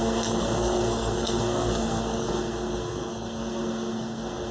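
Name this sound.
hum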